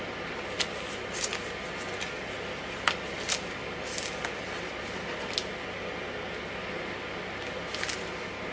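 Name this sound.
paper sheets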